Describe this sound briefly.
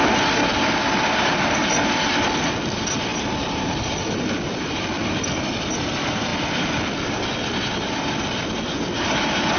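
Morbark HT1684 Predator tracked shredder running under load, its 500 hp diesel engine and slow-speed rotor grinding and crunching waste wood as it is fed. A thin, high whine rises and wavers a few times over the steady machine noise.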